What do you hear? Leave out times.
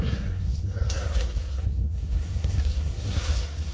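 Sema traction elevator car travelling: a steady low rumble from the ride.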